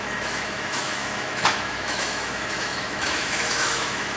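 A heavy vehicle's diesel engine running steadily, with patches of hiss and one sharp knock about one and a half seconds in.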